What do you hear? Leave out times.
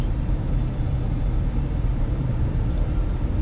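Steady low rumble of airflow and engines inside the cabin of a Boeing 747-400 on approach, with faint thin engine whine tones drifting slightly in pitch.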